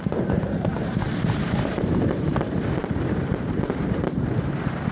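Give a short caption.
Fireworks and firecrackers going off without pause: a dense run of sharp bangs and crackling.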